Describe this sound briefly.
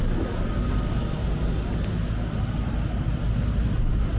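City street noise: a steady low rumble, like traffic passing on the road.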